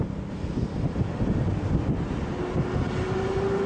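Wind rumbling on the microphone, a dense, uneven low rumble. A single steady low hum joins in near the end.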